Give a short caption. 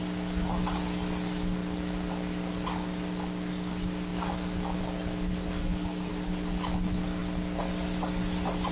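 Steady electrical hum and hiss from the nest camera's audio feed, with irregular faint short ticks scattered through it.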